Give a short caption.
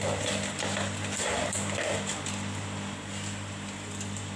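Light taps and clicks of a kitchen knife on a wooden cutting board as green peppers are cut and cored by hand, over a low steady hum.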